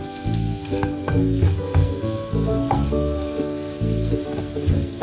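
Wooden spatula stirring and scraping fried squid through onion masala in a nonstick frying pan, with many short scrapes over the hiss of the masala sizzling in oil.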